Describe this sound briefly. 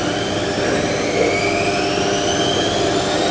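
A jet aircraft's steady rushing noise with several faint whining tones that rise slowly in pitch.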